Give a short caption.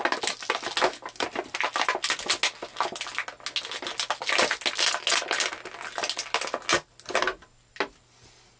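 Plastic packaging of an action figure crinkling and crackling in quick, irregular bursts as the figure is worked out of it.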